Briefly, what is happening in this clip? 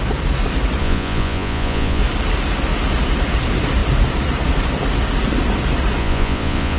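Jeep Wrangler Unlimited (JKU) driving, heard from inside the cabin: a steady low engine and road rumble.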